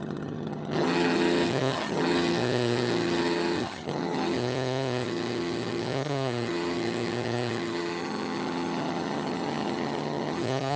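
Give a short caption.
Craftsman chainsaw cutting into a tree trunk, its pitch dipping and recovering as the chain bites into the wood.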